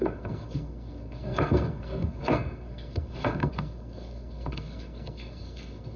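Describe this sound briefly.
Kitchen knife chopping a peeled vegetable into chunks on a wooden cutting board: sharp, separate knocks of the blade against the board at an uneven pace.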